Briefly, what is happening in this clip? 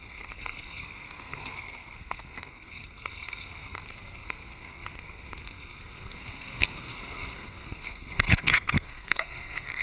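Snowboard sliding and carving down packed snow: a steady scraping hiss with scattered short clicks from the board's edges.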